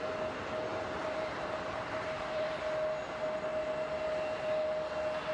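Jet airliner engines running: a loud, steady rush of noise with a single held tone in it.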